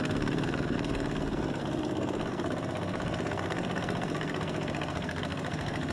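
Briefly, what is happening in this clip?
Kubota RT120 power tiller's single-cylinder diesel engine running hard under load, hauling a loaded trailer through deep mud with a fast, even knocking beat.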